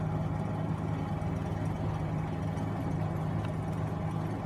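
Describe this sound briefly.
An engine idling, a steady low hum that holds even.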